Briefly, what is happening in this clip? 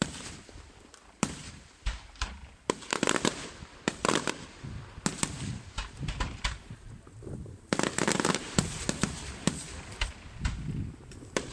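Aerial firework shells bursting in rapid succession, a dense run of sharp bangs.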